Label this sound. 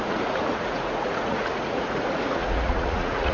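river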